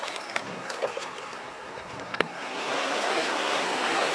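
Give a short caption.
Spring creek water rushing over rocks in a whitewater riffle, loud and steady.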